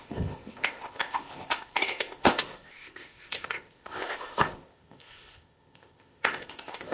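Thin plastic takeaway containers being handled and their clear lids pulled open: a scattered run of clicks, crackles and rattles of plastic on a wooden table.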